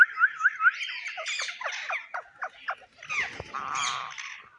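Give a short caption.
Rose-ringed parakeets calling.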